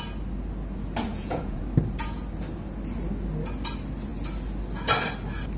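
Scattered clinks and clatters of steel kitchen utensils on a food-prep counter, the loudest about five seconds in, over a steady low hum.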